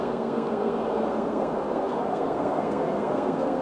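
NASCAR stock car's V8 engine running at full speed, heard from a track-level on-board camera as a steady drone mixed with wind noise.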